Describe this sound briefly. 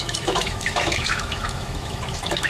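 Honey liqueur pouring from a glass bottle through a metal sieve into a stainless steel pot, gurgling and splashing in uneven spurts as it leaves the bottle neck.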